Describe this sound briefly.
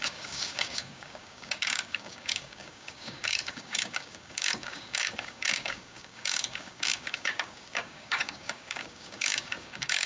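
Hand ratchet clicking in quick runs with short pauses, as fasteners on an engine's distributor are worked.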